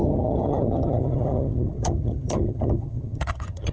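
Skid steer's bifold cab door being worked by hand: a scraping, rumbling slide for about two and a half seconds, then several sharp clicks and knocks as it moves into place near the end.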